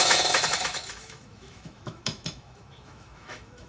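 Metal parts and tools clinking as an outboard powerhead's crankshaft assembly is worked into its block by hand: a loud burst of fast metallic rattling about a second long at the start, then a few separate sharp clinks.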